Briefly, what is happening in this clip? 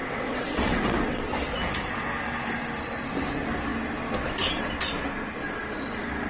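JR Kyushu 811 series electric train running, heard from inside the car: a steady rumble of wheels and running gear with a faint low hum.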